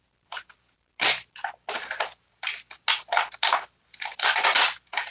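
Crinkly plastic egg trays and wrapping crackling and snapping as balut eggs are pulled out of a cardboard box. There is a sharp snap about a second in, then a run of short crackles that is loudest near the end.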